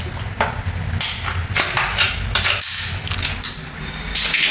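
Plastic bottle being handled, with scattered clicks and knocks over a low handling rumble. Near the end a tap starts running: a steady rush of water.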